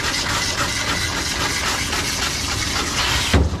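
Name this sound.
water spray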